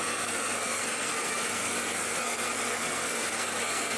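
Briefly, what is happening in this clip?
Hand-held hair dryer running steadily, a motor hum with rushing air, blowing on a puppy's wet fur.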